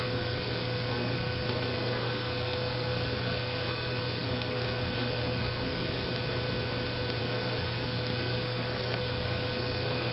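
Steady low electrical hum with a fainter steady whine above it, and a few faint ticks.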